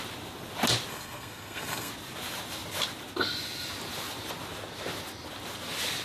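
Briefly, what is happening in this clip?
Clothes and bedding being handled in a small room: fabric rustling with scattered clicks and knocks.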